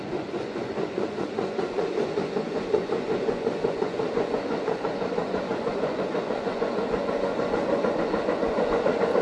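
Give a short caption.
Running noise inside a Matterhorn Gotthard Bahn metre-gauge train, with a rapid, steady knocking from under the floor: the sign of a flat spot on a wheel.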